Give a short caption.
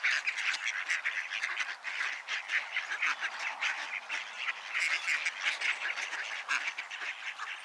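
A large flock of ducks, mostly mallards, calling all at once: a dense, unbroken chatter of overlapping quacks.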